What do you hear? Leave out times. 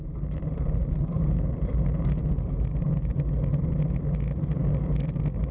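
Steady wind rumble on a handlebar-mounted action camera's microphone, mixed with road noise from the bike's tyres, as the road bike rides along at speed. Loud and even.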